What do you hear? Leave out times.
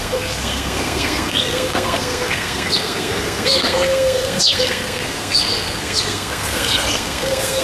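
Birdsong outdoors: small birds chirping in short high notes.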